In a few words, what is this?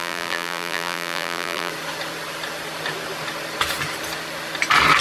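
handling noise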